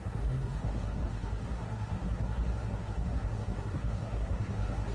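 Steady low hum of a car engine idling while it waits at a closed level-crossing barrier.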